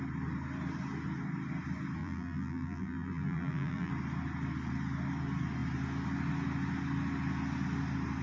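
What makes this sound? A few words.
bulldozer engine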